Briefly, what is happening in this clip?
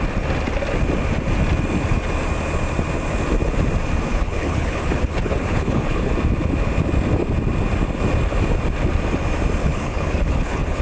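Motor scooter riding along a paved road: wind rushing and buffeting over the microphone, mixed with the scooter's steady running and tyre noise.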